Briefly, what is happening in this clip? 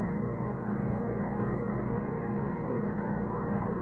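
Low, steady hum and hiss of an old, narrow-band recording of a quiet church room.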